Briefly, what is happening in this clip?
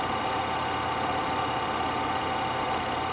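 Film projector running: a steady whir with a constant hum that does not change.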